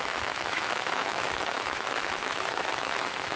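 Steady rain falling, a dense patter of many fine drop ticks.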